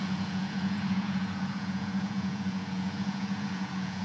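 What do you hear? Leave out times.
Claas tractor running steadily under load with its front and side disc mowers cutting grass: a constant engine drone with a steady low hum, easing slightly as it draws away.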